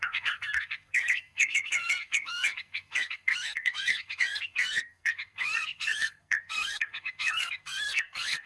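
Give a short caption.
Yellow-vented bulbuls (cucak trucuk) calling in a busy flock, with dense bubbling chatter, many birds overlapping almost without a break. This is a bulbul lure call (suara pikat) meant to draw the birds in.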